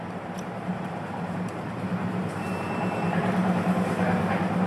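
Induction heating machine running under load as it heats a copper part to brazing temperature: a steady hum over a noisy hiss, growing slightly louder about three seconds in.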